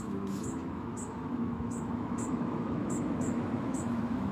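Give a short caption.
Fledgling songbird peeping.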